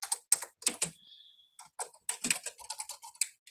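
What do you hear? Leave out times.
Typing on a computer keyboard: quick, irregular runs of key clicks with short pauses between them.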